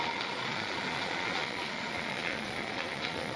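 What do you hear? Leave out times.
Model Flying Scotsman locomotive running around a model railway track.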